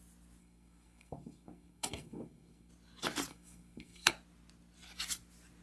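Tarot cards being handled and laid down on a wooden table: a string of faint, irregular taps and flicks of card stock, beginning about a second in.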